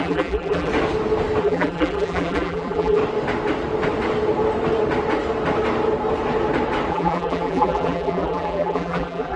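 Toei 5500 series electric train pulling out, its wheels clacking over rail joints and points in an irregular run of sharp clicks, over a steady tone held at one pitch.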